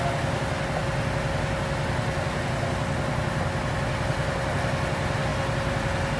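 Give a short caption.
Asphalt-paving train at work: heavy truck diesel engines and road-surfacing machinery running steadily.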